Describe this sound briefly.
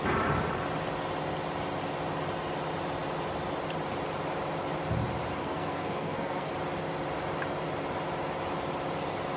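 Steady hum of a laser marking machine running, with a few sharp clicks and knocks of handling.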